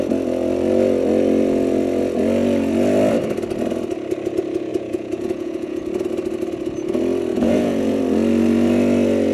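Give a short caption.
KTM dirt bike engine revving up and falling back in repeated bursts of throttle under load on a rocky climb.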